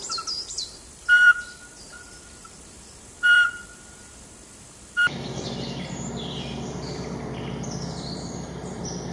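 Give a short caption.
Eurasian pygmy owl singing.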